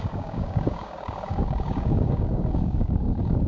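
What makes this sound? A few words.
wind noise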